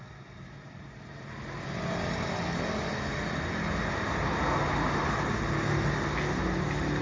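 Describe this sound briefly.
HHO water-electrolysis rig powered by a DC inverter welder at about 26 volts and 80 amps, running with a loud rushing fizz and a low hum as it makes gas.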